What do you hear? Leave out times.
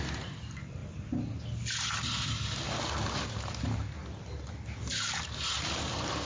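Water sloshing in an aluminium basin as a hand stirs table salt into it to make a brine for sorting paddy seed.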